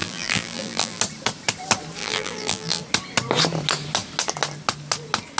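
Machete chopping into a nipa palm fruit head to split off the individual fruits: a quick, steady run of sharp hacks, about three to four a second.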